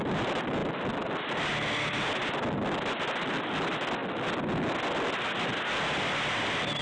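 Heavy wind buffeting the microphone of a camera aboard a moving motorboat, with the boat's motor running steadily beneath it.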